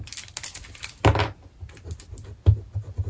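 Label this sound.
glue bottle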